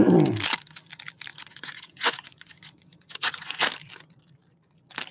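Trading-card pack wrappers being torn open and crinkled, in several short scratchy bursts. A brief voice sound comes right at the start.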